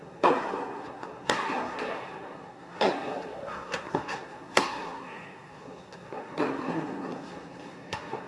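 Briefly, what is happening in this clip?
Tennis rally.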